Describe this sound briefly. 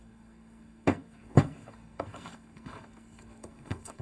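Handling noise from the plastic housing of a Sunca VHS video cassette rewinder.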